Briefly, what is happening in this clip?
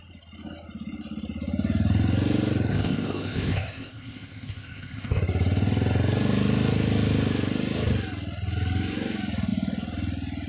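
Motorcycle engine and road noise heard from the bike itself.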